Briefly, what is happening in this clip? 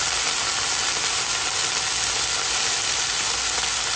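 Chicken breast pieces frying in hot oil in a non-stick pan on high heat.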